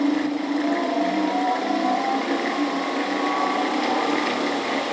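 Vintage Crompton 7.5 hp electric motor idling unloaded on an undersized 2 hp variable-frequency drive: a steady hum with a whine that rises a little in pitch a second or so in.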